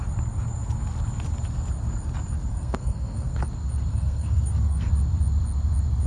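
Outdoor field ambience: insects, likely crickets, keeping up a steady high drone with evenly spaced chirps about three a second, over a steady low rumble. A couple of short clicks come about two and a half seconds in.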